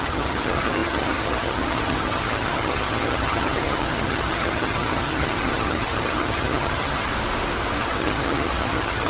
Berlin Buch, Deutschland - water level regulator
water level regulation between nearby Karpfenteich pond and Lietzengraben ditch, sound of water flowing through the pipe
(Sony PCM D50)